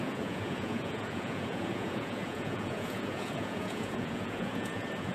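Steady rushing background noise of a busy covered market, an even hum and hiss with no distinct event standing out.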